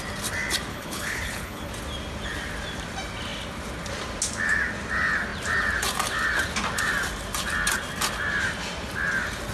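A crow cawing repeatedly: a few faint caws at first, then a run of about nine louder caws, roughly two a second, through the second half. Scattered sharp taps of bricklayers' trowels on brick sound beneath it.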